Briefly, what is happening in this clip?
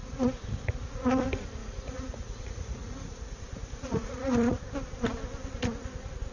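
Honey bees buzzing around an opened hive.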